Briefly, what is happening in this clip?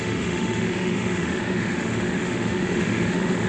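John Deere 3025E compact tractor's three-cylinder diesel engine running steadily while cutting hay, heard from the driver's seat, with a thin high whine over the engine drone.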